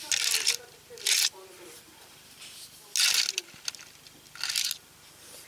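Handling noise from the beaded tree's plaster-coated stand being moved about and set down on a cloth: four short bursts of rustling and scraping, the third the loudest.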